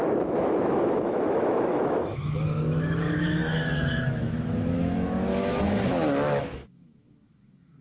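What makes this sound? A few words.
race car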